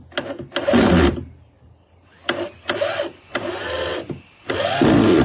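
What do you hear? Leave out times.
Corded electric drill driving 150 mm by 7 mm structural screws down into timber, run in short trigger bursts. The motor pitch drops as each screw bites and loads it.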